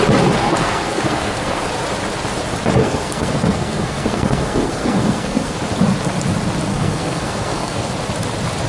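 Thunderstorm: steady rain with rolling thunder, loudest in a crack just after the start and another about two and a half seconds in.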